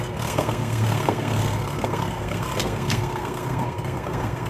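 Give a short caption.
A knockoff Beyblade spinning top whirring steadily on the floor of a plastic stadium, with a few light clicks at irregular moments as it knocks against the plastic.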